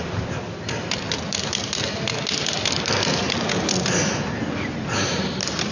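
A run of sharp, irregular clicks, several a second, over faint hall noise, pausing for about a second and starting again near the end.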